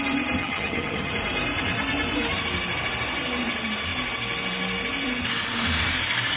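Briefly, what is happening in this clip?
Electric hand drill spinning a foam polishing pad against a car's painted bumper, buffing scratch and swirl remover into the paint.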